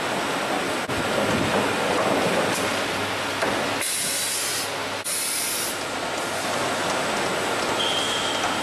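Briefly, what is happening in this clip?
Double-end tenoner and its powered roller conveyor running as a wooden door is fed through: a steady machine noise, broken by three short bursts of high hiss.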